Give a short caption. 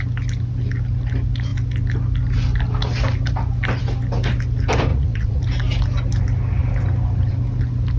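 A cat crunching dry kibble from a dish, a steady run of small irregular crunches and chews, over a steady low hum.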